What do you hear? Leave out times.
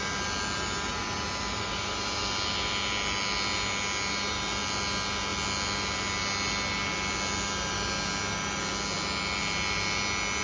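CNC router spindle running at high speed while its cutter mills a plastic sheet: a steady whine of several fixed tones over the rushing noise of the cut.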